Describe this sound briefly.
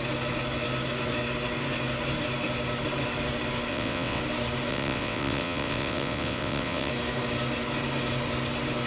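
Countertop blender with a glass jar: a few knocks as the jar is handled and set on the base.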